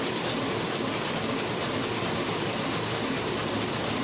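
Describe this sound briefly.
Heidelberg sheetfed offset printing press running steadily, a continuous even mechanical noise from its turning rollers and sheet-feeding mechanism.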